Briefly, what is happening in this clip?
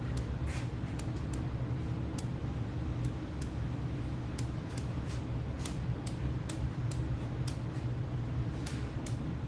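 Irregular sharp taps of a marbling brush being knocked to spatter paint drops onto the size in a marbling tank for a stone pattern.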